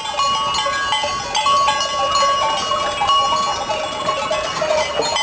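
Many bells on a flock of sheep on the move, clanking and ringing together in a dense jangle, with occasional sheep bleats.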